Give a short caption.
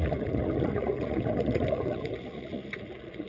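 Underwater gurgling of air bubbles exhaled from hose-diving regulators.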